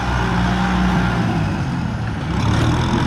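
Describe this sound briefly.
Kubota M6040SU tractor's four-cylinder diesel engine running steadily under plowing load, its note rising and easing a little.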